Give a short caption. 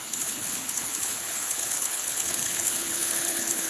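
Model of a JNR 583 series electric train running on its track: a faint motor whine that comes and goes, over a light, steady clicking of the wheels on the rails.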